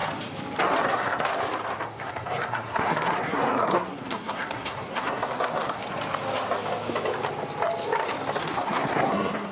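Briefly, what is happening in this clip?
Excavator bucket ripping up reinforced concrete slabs: concrete cracking, grinding and scraping, with broken chunks clattering down. The excavator's diesel engine runs steadily underneath.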